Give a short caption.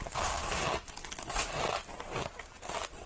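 Packed shaved ice being bitten and chewed: a dense, steady run of sharp, crackling crunches as the ice breaks between the teeth.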